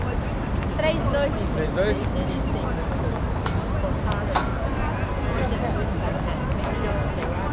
Ping Pong tables at Bryant Park.
New York, USA